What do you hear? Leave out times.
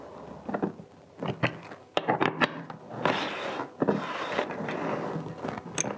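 Rovin Ecospin hand-cranked portable washing machine being agitated for its rinse. A few clicks and knocks come first.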